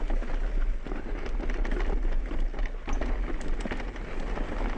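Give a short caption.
Mountain bike descending rocky dirt singletrack: tyres rolling and crunching over dirt and rock, with frequent small knocks and rattles from the bike, under a steady low wind rumble on the microphone.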